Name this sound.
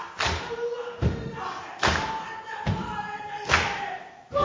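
crowd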